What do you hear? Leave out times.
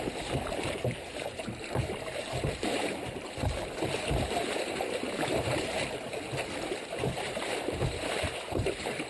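Creek water rushing through a shallow riffle past a kayak's bow, with frequent sharp splashes and slaps of water against the hull.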